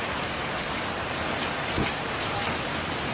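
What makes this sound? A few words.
rain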